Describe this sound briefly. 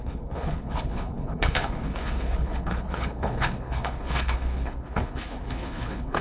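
Electrical cords and their plugs being crammed into a hard plastic Makita angle grinder case, with scattered clicks and knocks of plugs against the plastic.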